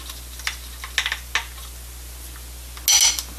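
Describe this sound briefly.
Small spice jars and their plastic caps being handled.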